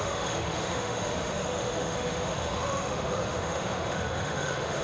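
Distant DJI Mavic Pro quadcopter fitted with low-noise propellers, flying: a steady whirring hum with a faint whine that slowly rises in pitch and then falls.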